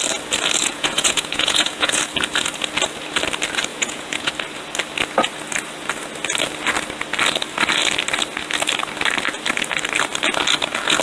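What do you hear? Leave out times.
A cat chewing and licking at a lamb's ear.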